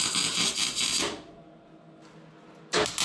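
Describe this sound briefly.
MIG welder tack-welding a steel exhaust pipe joint, the arc running in three bursts with short pauses between them.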